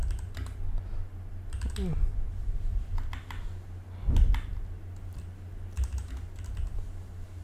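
Computer keyboard being typed on, a few scattered keystrokes with pauses between them, over a low steady hum.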